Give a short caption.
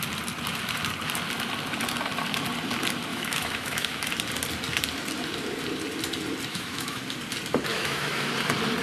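H0-scale model class 64 steam locomotive running along the track with goods wagons: a steady mechanical running noise with the wheels clicking irregularly on the rails.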